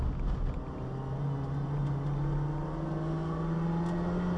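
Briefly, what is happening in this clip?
Subaru Vivio's 658 cc four-cylinder engine, heard from inside the cabin while the car is driven hard on a track. The revs climb slowly through the gears and drop back several times at shifts and lifts.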